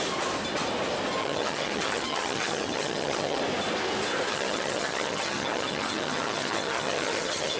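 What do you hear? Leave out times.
Freight train of covered hopper cars rolling past close by: a steady rumble of steel wheels on rail, with a constant clickety-clack of wheels over the rail joints.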